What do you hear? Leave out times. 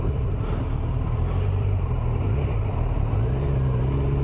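Kawasaki Z900's inline-four engine idling steadily.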